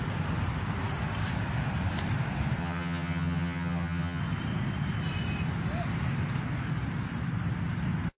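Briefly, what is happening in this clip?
Steady outdoor background noise, a low rumble with a haze over it, with faint repeated high chirps throughout.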